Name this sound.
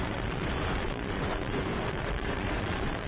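motorcycle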